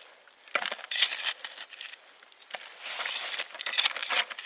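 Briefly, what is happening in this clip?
A small hand tool scraping and scooping dry forest soil and leaf litter, an irregular run of gritty scrapes and clicks.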